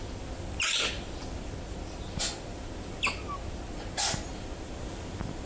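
Young otter giving short, high-pitched squeaks, five in all spaced about a second apart, the loudest about half a second in.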